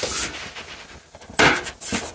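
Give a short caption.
Scraping and rubbing as a picture frame's backing is forced into place by hand.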